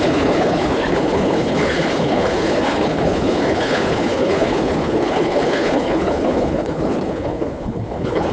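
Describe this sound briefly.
Freight train of enclosed autorack cars rolling past close by.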